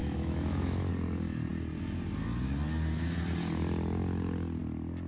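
Modified ATV's engine running while riding, its pitch rising and falling as the throttle is opened and eased.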